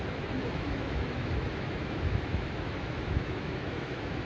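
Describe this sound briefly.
Floodwater rushing across a street: a steady, even rushing hiss.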